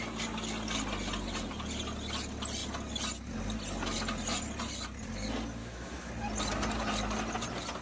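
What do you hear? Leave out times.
Bulldozer working: its diesel engine runs with the revs rising and falling under changing load, over squealing and a steady clatter of clanks from the steel tracks.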